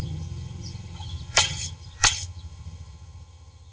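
Two sharp clicks about two-thirds of a second apart over a low steady hum, which fades out near the end.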